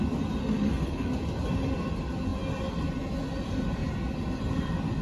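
Freight train of covered hopper cars rolling past at a grade crossing: a steady, unbroken rumble of steel wheels on the rails.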